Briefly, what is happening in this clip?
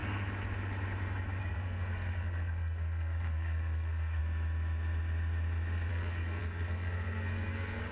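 Yamaha YZF-R6 inline-four engine running at moderate revs, its pitch rising and falling gently, with wind rumbling on the camera.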